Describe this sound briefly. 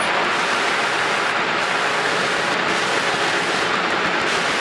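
A wooden drum hoop being sanded on a power sander. A steady machine hum.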